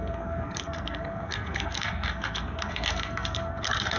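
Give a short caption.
Cadbury Dairy Milk chocolate wrapper crinkling and being torn open by hand.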